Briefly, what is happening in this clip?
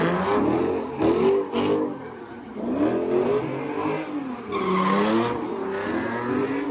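A car's engine revving up and down again and again while its tyres spin and squeal in a burnout, pouring out tyre smoke.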